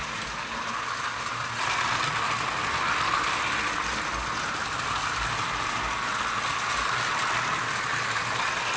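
Two knock-off battery-powered Thomas the Tank toy trains running on plastic track: the steady whir of their small electric motors and gearboxes, a little louder from about two seconds in.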